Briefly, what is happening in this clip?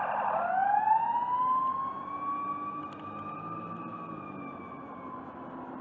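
Ambulance siren sounding as the ambulance pulls away.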